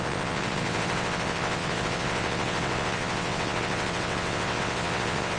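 Diesel engine of a concrete mixer with concrete pump running steadily at close range, a fast, even clatter.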